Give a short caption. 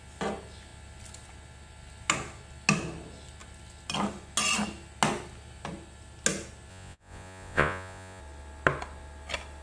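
A kitchen utensil knocks and scrapes against a pan as wet noodles are stirred in boiling water, over a steady low hum. After a sudden break, a tin can of sardines clatters and knocks as it is handled on a table.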